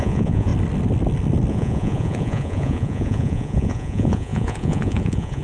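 Wind buffeting a handlebar-mounted action camera's microphone while a road bike rolls over a loose gravel road, the tyres crunching. From about three and a half seconds in, scattered short clicks of gravel stones.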